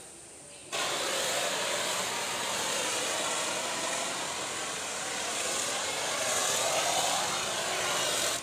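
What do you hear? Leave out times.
Pressure washer running and spraying snow foam through a foam lance.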